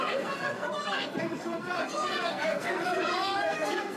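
Several voices talking and calling out at once, overlapping without a break: spectators' chatter around a wrestling mat in a large room.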